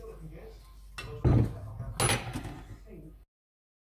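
Kitchen handling sounds: two sharp knocks about three-quarters of a second apart, the first the louder, as a glass olive oil bottle is set down on a wooden chopping board and a metal mesh sieve is taken up with a clink. The sound cuts off suddenly near the end.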